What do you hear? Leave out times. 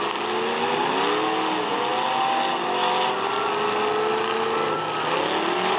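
Several demolition derby cars' engines revving hard and overlapping, their pitches rising and falling as the cars push and ram each other, with a few sharp bangs of cars colliding.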